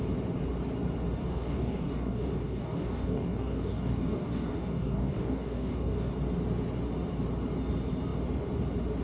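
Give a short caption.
SEPTA Route 10 trolley, a Kawasaki light rail car, running along street track, heard from inside the car.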